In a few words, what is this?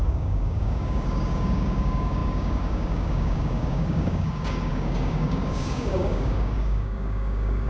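ship engine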